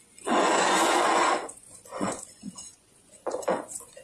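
Handling noise from hands rolling a soft popiah wrap on a plate: one rustling scrape lasting about a second, then a few faint light taps.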